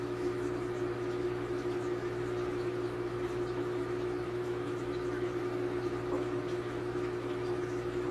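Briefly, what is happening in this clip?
Aquarium running: a steady electrical hum from the tank's filter or pump motor, with water trickling and dripping.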